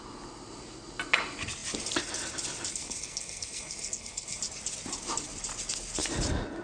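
Metal scraper blade honed back and forth on wet 1000-grit silicon carbide paper over a glass plate: a wet, gritty scratching of repeated strokes that stops shortly before the end.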